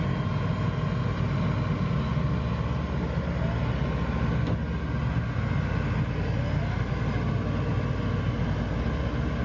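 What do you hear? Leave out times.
New Holland T5 tractor's diesel engine running steadily as the tractor drives over a dirt road.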